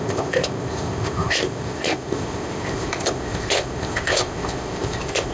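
A deck of tarot cards being shuffled by hand: a string of short, soft card flicks at irregular spacing, about one or two a second.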